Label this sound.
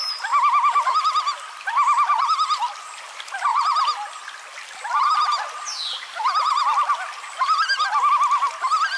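loon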